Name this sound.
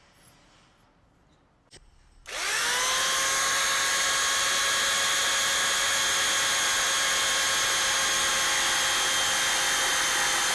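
jigsaw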